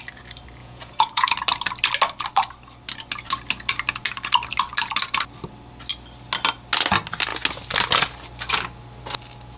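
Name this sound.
knife chopping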